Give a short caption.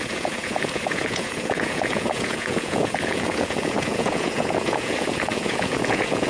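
Bicycle tyres rolling over a gravel road: a steady crackling crunch with many small clicks and rattles.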